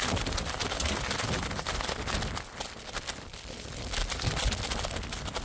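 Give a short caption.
Strong windstorm gusts buffeting the microphone.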